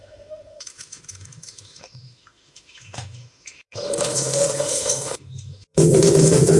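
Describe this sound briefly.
Water splashing into a steel bowl of yellow split dal as a hand swishes and rubs the lentils to wash them.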